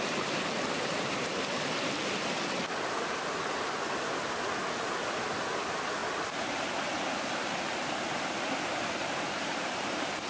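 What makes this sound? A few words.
stream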